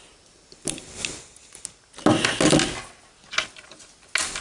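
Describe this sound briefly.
Handling noise: a smartphone and a USB-C charging cable being picked up, fumbled and knocked against a wooden tabletop while the plug is fitted into the phone's port, a string of irregular clicks, knocks and rustles.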